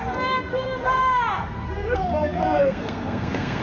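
Loud, high-pitched shouting voices, with one long yell that falls in pitch about half a second in.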